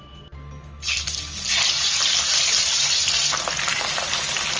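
Pieces of rohu fish slid into smoking-hot oil in a wok: the oil bursts into a sizzle about a second in and keeps sizzling steadily, with small pops throughout.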